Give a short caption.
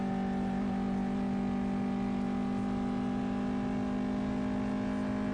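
Matra Jet 6's Renault Gordini 1296 cc four-cylinder engine at full throttle, heard from inside the cockpit, holding a steady high note down a long straight.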